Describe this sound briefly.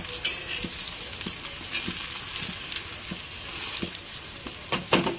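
Rice-flour pitha sizzling in oil on a flat pan, a steady crackle dotted with small clicks and light touches of a steel spatula.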